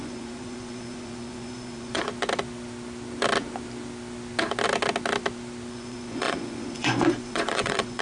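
Autofocus motor of a Nikkor 24-70mm f/2.8G lens, driven through an FTZ adapter on a Nikon Z6 and picked up by the camera's own microphone, making faint bursts of clicking and rattling as it refocuses, five or six times, over a faint steady hum. The noise is the sign of an adapted F-mount lens focusing less quietly than a native Z-mount lens.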